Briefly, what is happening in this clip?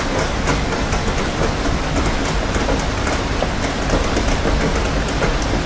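Steady, heavy rain falling, a continuous even hiss with fine pattering drops.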